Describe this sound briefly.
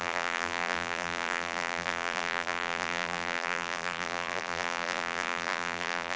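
A large audience applauding: dense, sustained clapping with individual sharp claps standing out.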